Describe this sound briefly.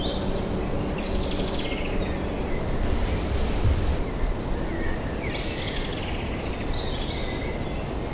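Wild birds singing and calling outdoors.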